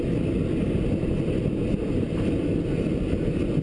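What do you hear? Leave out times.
Cab noise of LNER K4 No. 61994, a three-cylinder 2-6-0 steam locomotive, working uphill: a loud, steady rumble of exhaust and running gear.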